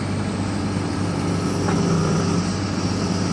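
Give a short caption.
Forestry machine engine running steadily with shifting hydraulic and crane sounds, heard through a machine's cab.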